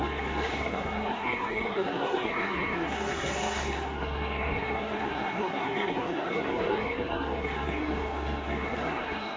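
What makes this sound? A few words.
warning beeper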